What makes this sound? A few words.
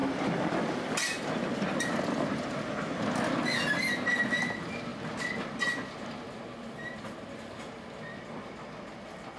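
diesel locomotive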